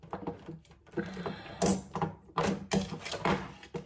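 Handling noise: an irregular string of sharp plastic clicks and knocks as an at-home IPL device and its power adaptor are handled and set up. The loudest knock comes about three and a half seconds in.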